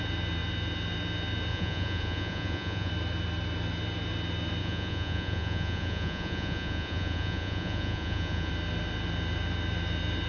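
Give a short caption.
Steady drone of a helicopter heard from on board: a low hum under several constant high whining tones and a hiss, unchanging throughout.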